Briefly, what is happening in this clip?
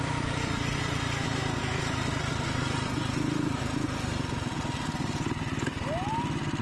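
Mini bike's small single-cylinder four-stroke engine running under throttle while ridden.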